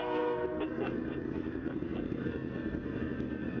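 Freight train horn holding a steady chord that cuts off about a second in, then the steady rumble and clatter of the freight train rolling past, with motorcycle engines idling underneath.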